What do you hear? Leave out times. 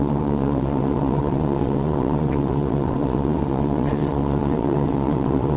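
Steady cabin noise inside an Airbus A320 airliner in flight: the engines and the airflow over the fuselage make an even, deep rumble.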